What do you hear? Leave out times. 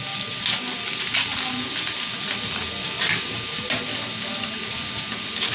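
Red onion being peeled with a small kitchen knife: the dry, papery skin crackling and the blade scraping and clicking in irregular little clicks over a faint steady hiss.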